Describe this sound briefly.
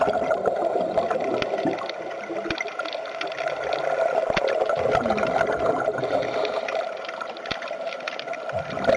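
Underwater sound picked up through a camera housing: a steady hum.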